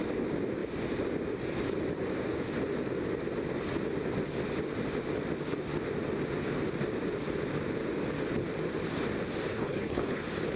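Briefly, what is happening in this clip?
Steady, loud rush of a twin-engine RC airplane in flight, heard from a camera mounted on the plane: the motors and propellers running together with airflow over the airframe.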